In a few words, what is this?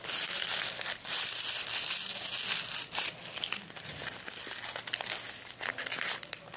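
paper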